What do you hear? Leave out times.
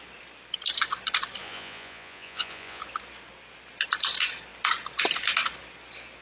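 Computer keyboard being typed on: several short bursts of keystroke clicks.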